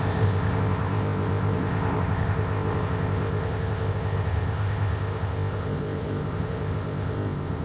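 Aircraft engines running steadily, heard from inside the passenger cabin while taxiing: a loud, even drone with a constant low hum.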